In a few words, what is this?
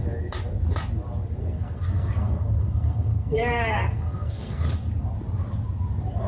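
voices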